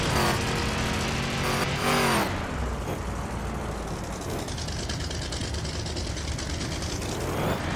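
Vehicle engines running and being revved, the engine note rising and falling about two seconds in and again near the end, over a steady low rumble.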